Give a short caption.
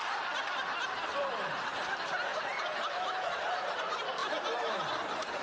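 Studio audience laughing in one long, steady wave, with individual laughs standing out now and then.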